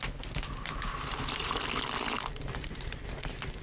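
Open wood fire crackling with frequent small irregular pops, and a long slurping sip from a cup about a second in.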